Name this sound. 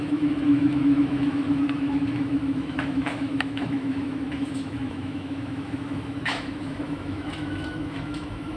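drone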